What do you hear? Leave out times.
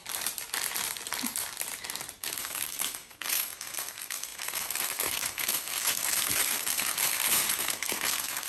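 Packaging crinkling and rustling as it is handled, with some tearing.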